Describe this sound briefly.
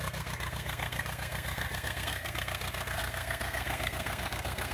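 Engine of a vintage steel-wheeled Farmall tractor running steadily as it is driven, with a rapid, even exhaust beat.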